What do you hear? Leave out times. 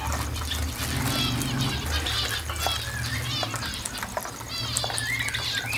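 A flock of Indian ringneck parakeets chattering while feeding: many short, arched chirps and squawks overlapping one another, with scattered small clicks and a low steady hum underneath.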